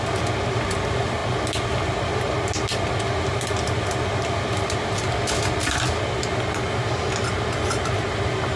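Scissors snipping and plastic food wrap crackling as a package of ground meat is cut open: a handful of sharp clicks, the loudest cluster about five and a half seconds in, over a steady low hum.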